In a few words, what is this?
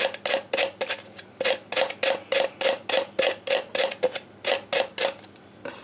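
scrub brush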